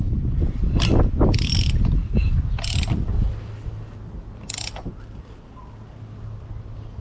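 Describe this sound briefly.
A ratcheting wrench clicks on the flywheel nut of a 2003 Yamaha 40 hp four-stroke outboard as it turns the crankshaft by hand to bring the engine to top dead center.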